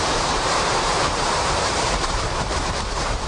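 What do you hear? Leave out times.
Hurricane wind and driving rain.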